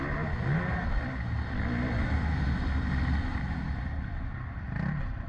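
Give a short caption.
Motocross bike's engine revving hard and dropping back again and again as it is ridden.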